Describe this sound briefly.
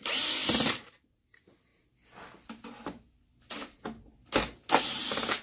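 Dry erase marker scribbling on the projector's plastic housing and mounting-bracket arm, marking where the arms sit.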